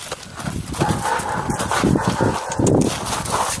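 Footsteps crunching on packed snow, a run of irregular steps and scuffs that come thicker about two to three seconds in.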